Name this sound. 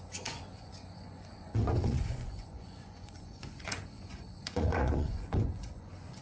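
knock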